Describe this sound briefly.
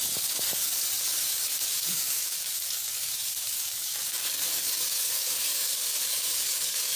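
Beef burger patties sizzling steadily on a hot barbecue griddle plate as a metal spatula presses them flat.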